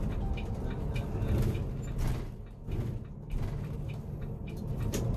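Steady low rumble of a Volvo B11R coach under way, heard from inside the cab: the diesel engine and road noise. Faint ticks sound over it, and the level dips briefly about two and a half seconds in.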